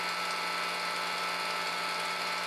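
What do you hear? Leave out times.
Film projector running: a steady mechanical whir with several fixed tones that never changes in level.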